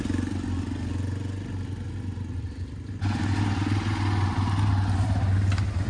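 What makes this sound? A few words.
motorcycle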